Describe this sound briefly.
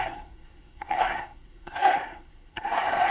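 Plastic ballet turnout board being twisted by hand so its top disc grinds round on its base: a rasping plastic-on-plastic rub in five strokes.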